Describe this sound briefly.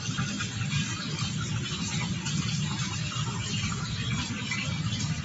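Steady running water, trickling and splashing into a fish pond.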